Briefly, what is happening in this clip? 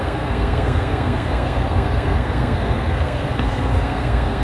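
Engine of a rear-loading garbage truck running with a steady low rumble as the truck manoeuvres.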